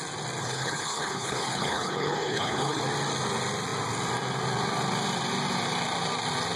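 Engines of several demolition derby cars running and idling together, a steady sound with no collisions.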